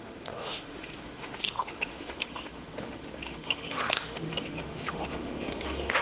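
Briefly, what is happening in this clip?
A person chewing a mouthful of instant noodles and chewy rice cakes, with many short wet mouth clicks and smacks.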